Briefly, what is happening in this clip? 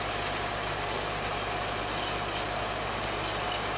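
Heavy skidder's diesel engine running steadily.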